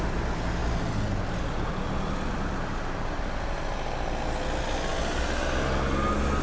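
Steady low rumble of heavy vehicle engines, like trucks idling in traffic, with a few faint higher tones near the end.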